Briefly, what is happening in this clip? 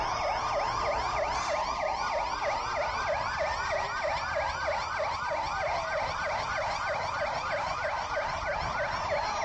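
Several fire engine sirens sounding together.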